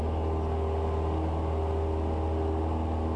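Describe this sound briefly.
Cessna 172's four-cylinder piston engine and propeller running steadily, a loud even drone heard from inside the cabin.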